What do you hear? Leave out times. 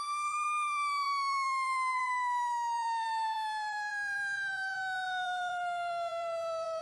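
Fire truck's mechanical siren winding down, one clear wail falling slowly and steadily in pitch as it coasts.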